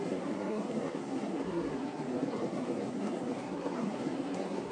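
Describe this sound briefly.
Steady rumble of tyres and engine heard inside a coach's cabin as it drives at highway speed.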